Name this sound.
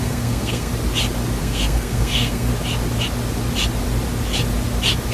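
paintbrush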